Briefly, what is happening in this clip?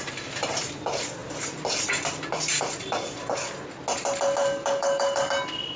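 A spatula scraping roasted dried red chillies, garlic and tamarind out of a kadai onto a plate, with scattered clinks.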